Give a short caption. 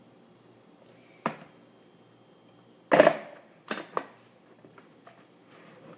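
Plastic clicking, knocking and clattering as a personal blender is assembled: the blade lid screwed onto the filled cup and the cup fitted onto the motor base.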